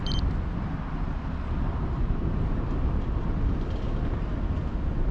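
Steady wind rush and road rumble on the camera microphone while riding an e-road bike, with a brief high beep right at the start.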